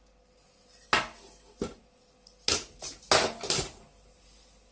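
Hard plastic knocking and clattering on a tabletop in several quick clacks over about three seconds, as a plastic ear-defender cup and small parts are handled and set down.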